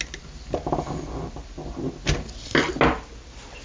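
Small clicks and knocks of a TI-83 Plus calculator's plastic parts and small tools being handled during reassembly, with light rustling about a second in and a few sharp clicks in the second half, the loudest near the end.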